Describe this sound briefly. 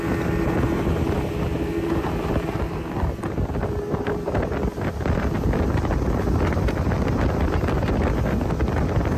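Yamaha Enduro 115 two-stroke outboard running at speed, a steady engine drone over rushing water, with wind buffeting the microphone.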